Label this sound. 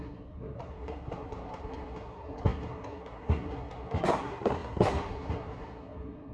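bangs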